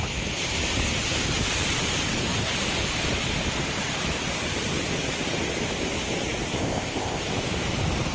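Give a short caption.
Water rushing steadily over low rock ledges of a cascading waterfall, with wind buffeting the microphone.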